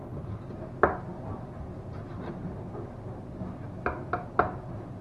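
Kitchen knife knocking on a wooden cutting board while cutting beef heart: one sharp knock about a second in, then three quick knocks near the end.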